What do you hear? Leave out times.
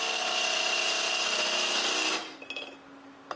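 Handheld drill with a tapered step bit boring through the metal wall of a homemade water-cooled Briggs & Stratton engine block. It runs in many short trigger bursts and a few longer steady runs.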